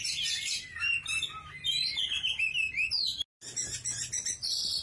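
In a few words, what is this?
songbird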